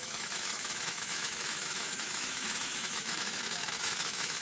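Sesame seed color sorter running: a steady, loud hiss with a fast continuous crackle, from its compressed-air ejector jets blowing rejected seeds out of the falling stream.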